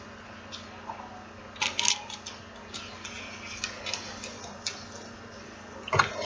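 Light handling of small plastic nail-art packets: scattered soft clicks and crinkles, with a louder rustle about five and a half seconds in.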